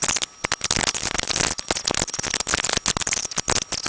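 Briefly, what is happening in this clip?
Rapid, choppy clicking and clattering of spotted gum hardwood strips being handled and laid down against each other in sped-up audio.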